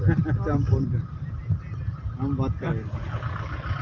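Steady low rumble of a car's engine and road noise inside the cabin, with voices over it in the first second and again about two and a half seconds in.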